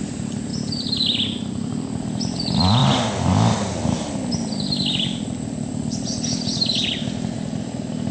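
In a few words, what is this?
bird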